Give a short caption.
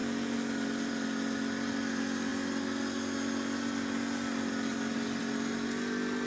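Small engine of a backpack electrofishing unit running steadily at constant speed, generating the current for the fishing anode. Its drone dips slightly in pitch now and then.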